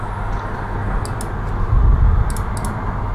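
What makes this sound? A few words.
computer clicks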